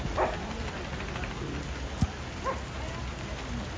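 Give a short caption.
Steady rain falling.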